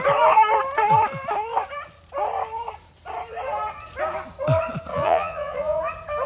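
Beagles giving tongue while running a rabbit by sight: rapid, overlapping yips and bays from more than one hound, several a second, going on without a break.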